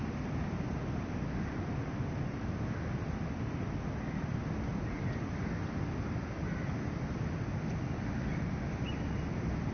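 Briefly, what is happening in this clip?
Steady outdoor city ambience: a continuous, even rushing noise with a few faint high chirps now and then.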